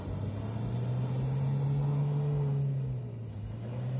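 Toyota pickup truck's engine revving as it pulls through deep mud, the pitch climbing over the first two seconds, sagging about three seconds in, then rising again.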